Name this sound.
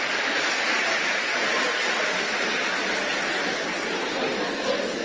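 audience applause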